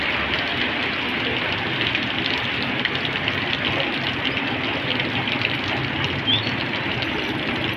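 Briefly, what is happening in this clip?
Heavy tropical rain falling on a flooded asphalt road: a steady hiss with dense pattering of drops on the water. Motor scooters passing through the standing water add a low engine hum now and then.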